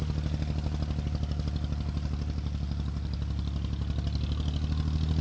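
Diesel engine of a wooden abra water taxi running steadily underway, a low rapid chugging with a little water splash over it.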